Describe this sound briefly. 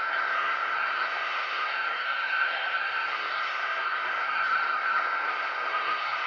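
Pratt & Whitney JT9D-7 turbofan engines of a Boeing 747-200 running steadily. An even roar carries a strong, steady high-pitched whine on top.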